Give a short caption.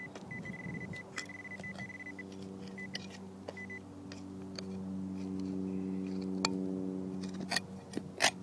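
Metal-detecting hand digger cutting into rocky soil, its blade giving sharp clicks and knocks as it strikes stones.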